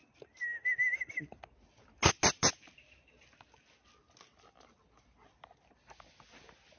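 German Shepherd dog giving three loud, sharp barks in quick succession, just after a brief high wavering whine.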